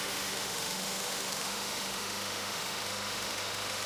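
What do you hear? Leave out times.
Yard-Man 21-inch walk-behind mower's 7 HP single-cylinder engine running steadily and smoothly, purring like a kitten with its carburettor freshly cleaned.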